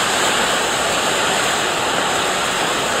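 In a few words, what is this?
insects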